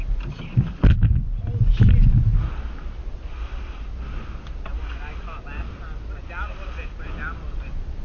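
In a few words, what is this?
wind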